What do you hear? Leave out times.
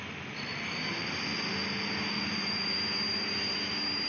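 Steady din of cargo-handling machinery at work, cranes and engines running together.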